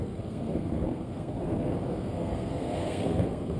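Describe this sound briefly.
Wind rumbling over the microphone of a bicycle-mounted camera while riding on a paved road, with tyre noise underneath.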